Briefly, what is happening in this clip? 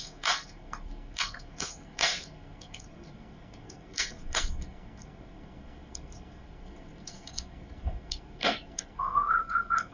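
Small sharp clicks and taps from a smartphone being reassembled by hand: a flex connector and the display being pressed into place, with tools and parts set down on a silicone mat.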